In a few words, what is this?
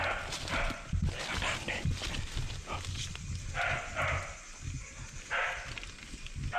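dog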